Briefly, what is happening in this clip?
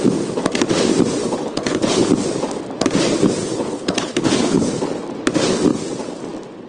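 Hallmark Paradox 50-shot firework cake firing: a rapid, continuous string of shots and aerial bursts.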